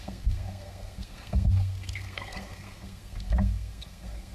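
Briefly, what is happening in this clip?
Canoe being paddled with a double-bladed paddle: blades dipping and splashing, water dripping off them.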